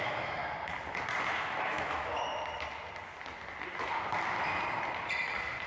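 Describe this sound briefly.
Footballs being kicked and bouncing during practice: a run of thuds and sharp knocks, mixed with short high squeaks and a background of children's voices.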